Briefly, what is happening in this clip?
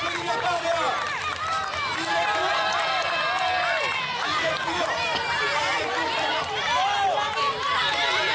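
Many spectators' voices at once, calling out and shouting over each other without a break.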